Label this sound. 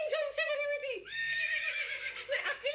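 voice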